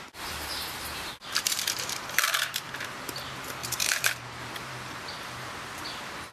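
Ice cubes being crunched between the teeth, loud and close, with a few sharp crunches in a row.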